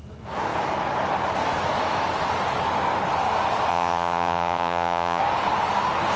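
Steady hiss and hum of traffic and outdoor air through the field reporter's open microphone on a live link, cutting in suddenly about half a second in. The line is open, but no voice comes through it yet.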